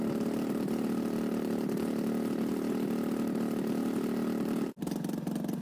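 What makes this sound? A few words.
RC airplane engine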